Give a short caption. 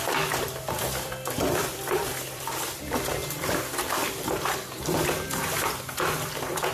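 Hands kneading and rubbing skinned frogs with salt in a large aluminium basin, cleaning the meat: wet rubbing with irregular scrapes and knocks of the meat and hands against the metal.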